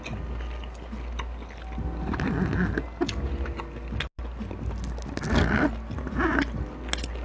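Close-miked chewing and wet mouth sounds of a person eating, coming in several short bursts, with a few sharp clicks of a metal fork and knife against the plate. The sound drops out completely for a split second a little under halfway through.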